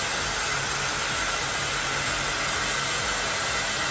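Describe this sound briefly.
Hand-held hair dryer running steadily as it blows a small dog's wet coat dry after a bath.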